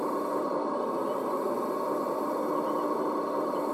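Remote-controlled scale model Liebherr 956 hydraulic excavator running with a steady hum as its arm lifts.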